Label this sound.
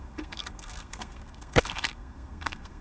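clicks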